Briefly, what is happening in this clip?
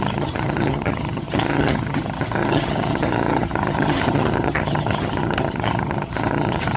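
Kittens purring close to the microphone, with frequent small clicks and rubbing noises from fur and a petting hand near the phone.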